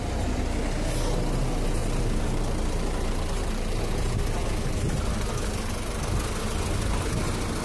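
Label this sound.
truck engine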